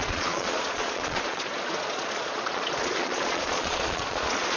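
Sea water washing and trickling over rocks along the shore, a steady hiss of surf with no single event standing out.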